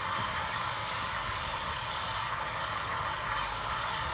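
Lincs & Notts air ambulance helicopter, an AgustaWestland AW169, with its turbine engines running on the ground: a steady, loud rushing hum that does not change in pitch or level.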